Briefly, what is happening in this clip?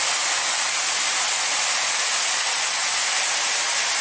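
Two short beeps.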